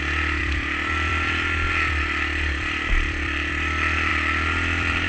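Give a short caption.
Dirt-bike engine running while the bike rides through deep snow.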